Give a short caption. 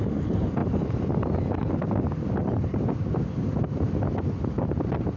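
Wind rushing in through the open window of a moving bus and buffeting the microphone, over the bus's steady road and engine noise.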